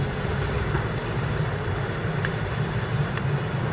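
Steady low hum of a building's air-conditioning, with a couple of faint ticks.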